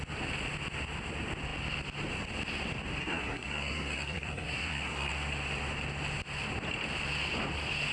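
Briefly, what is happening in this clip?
Wind buffeting the microphone over choppy water, with a motorboat engine's steady low hum underneath.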